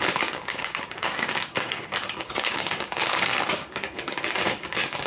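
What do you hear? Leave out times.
A hand mixing chicken pieces in a wet spice marinade with corn flour in a stainless steel bowl.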